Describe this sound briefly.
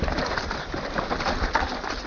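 Trek Slash mountain bike riding down a rough dirt trail: tyres rolling over the ground with rattling and clattering from the bike, and wind noise on the mic.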